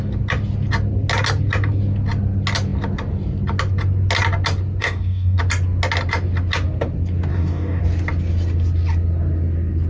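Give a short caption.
A wrench working the brass oil line fitting on an oil burner, making irregular sharp metal clicks and taps throughout as the fitting is tightened.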